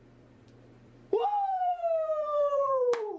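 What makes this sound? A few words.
human voice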